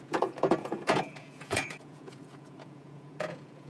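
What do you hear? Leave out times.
Handling of a hamster's plastic enclosure with its paper bedding and sand: intermittent rustling and light clattering in short bursts, with sharp clicks between, over a low steady hum.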